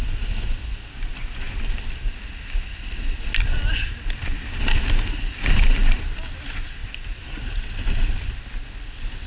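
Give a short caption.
Dog sled gliding over a packed snow trail: a steady low rumble and hiss from the runners, with wind buffeting the microphone.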